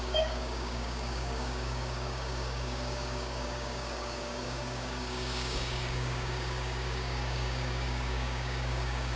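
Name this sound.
machinery hum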